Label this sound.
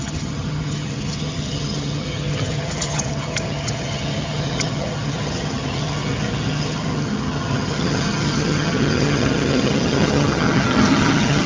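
engine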